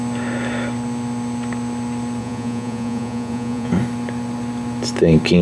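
Steady electrical hum from a gas furnace's energized controls during a call for heat, with the inducer motor disconnected and silent; a faint click about three and a half seconds in.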